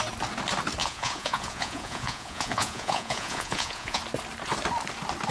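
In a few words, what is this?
horse hooves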